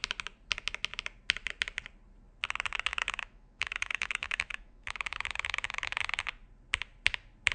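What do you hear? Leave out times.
Typing on a MODE Eighty mechanical keyboard with lubed Lil' Tykes switches, an aluminium plate and GMK keycaps.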